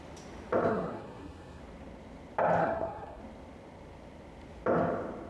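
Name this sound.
door knock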